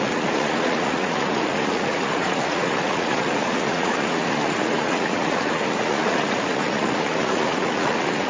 Gurgling rapids in a moderate size river